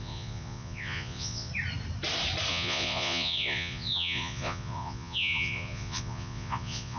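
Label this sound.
animal calls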